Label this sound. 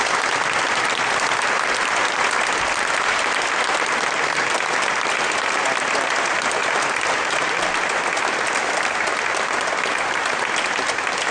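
applause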